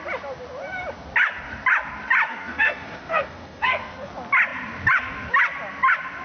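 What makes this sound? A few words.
dog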